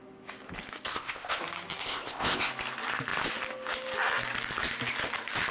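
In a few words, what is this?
bubble wrap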